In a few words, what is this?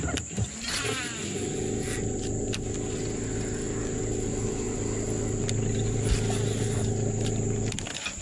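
trolling motor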